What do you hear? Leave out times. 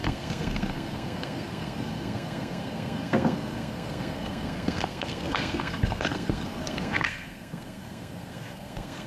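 Irregular knocks, bumps and rustling of a person climbing up and out through the cramped hatch of a wooden capsule mockup with metal shingles.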